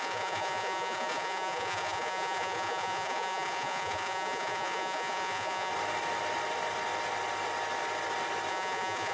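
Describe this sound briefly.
Steady white noise: an even, constant hiss with a faint, steady high tone running through it.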